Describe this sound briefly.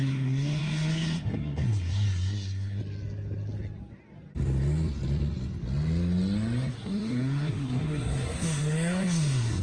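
Car engine revved hard, its pitch rising and falling over and over as the car is driven around a cone course.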